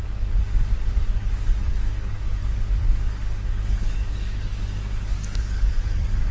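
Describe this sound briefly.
Steady low hum and rumble with a few constant tones.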